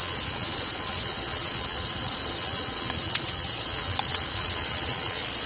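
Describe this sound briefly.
Steady, high-pitched chorus of singing insects: two continuous shrill trills, one above the other.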